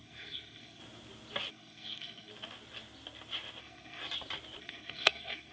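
Light scratching and tapping of a kitten's claws and paws shifting on a cardboard pizza box, in scattered small bursts, with one sharp click about five seconds in.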